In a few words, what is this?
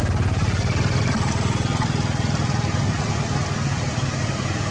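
motor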